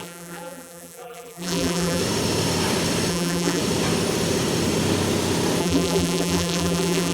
Zagreb, Varsavska - destruction of a pedestrian zone
borers, reactions of rare pedestrians
City of Zagreb, Croatia, 25 July